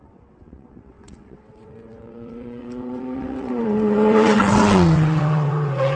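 Modified Audi S3's turbocharged four-cylinder with a hybrid turbo and straight-piped exhaust, accelerating hard toward and past the microphone. The engine note grows louder and climbs in pitch, is loudest as the car goes by about four to five seconds in, then drops sharply in pitch and fades as it pulls away.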